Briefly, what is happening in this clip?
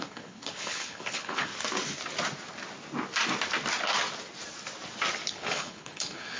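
Paper rustling and soft knocks as a paperback picture book is handled and flipped open to its pages, in a scattered run of short rustles.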